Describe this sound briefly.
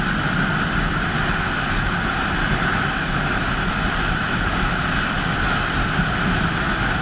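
Dirt bike engine running steadily while riding across sand, heard from a helmet-mounted camera with steady wind noise over the microphone.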